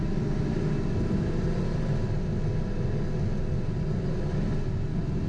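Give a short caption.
Caterpillar 973C track loader's six-cylinder diesel engine running steadily under load, heard from inside the cab, with a deep rumble and a higher tone that wavers up and down now and then.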